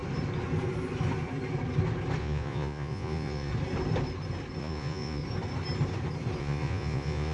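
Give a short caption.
Tata Hitachi excavator's diesel engine running steadily, heard from the cab.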